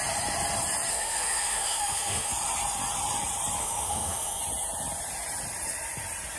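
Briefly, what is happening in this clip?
Southern Railway Bulleid Battle of Britain class steam locomotive 34072 moving slowly away: a fast, ratchet-like clatter of its wheels and motion, fading steadily as it goes.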